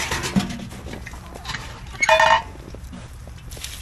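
A galvanized double-wall chicken waterer being twisted onto its base to seal it: a metal scrape at the start and one loud, short ringing metal clank a little past halfway.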